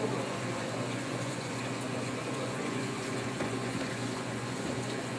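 Tap water running steadily into a stainless-steel sink as a metal pan is rinsed under it by hand.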